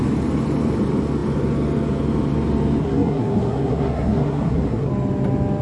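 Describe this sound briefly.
Forage harvester's diesel engine running steadily at close range, a constant loud low hum with a faint whine coming and going over it.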